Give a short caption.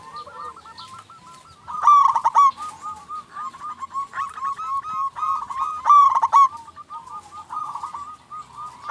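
Zebra dove (perkutut) singing.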